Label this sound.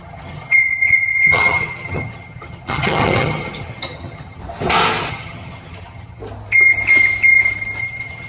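scissor lift alarm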